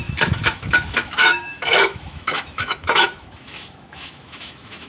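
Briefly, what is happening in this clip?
Scraping and clattering of debris being shifted on the concrete floor of an emptied tomb niche.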